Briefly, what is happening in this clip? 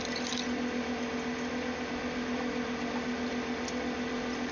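Steady drone of a ferry's engines and machinery heard inside the ship, carrying two steady low tones. Occasional small clicks of tableware and cutlery.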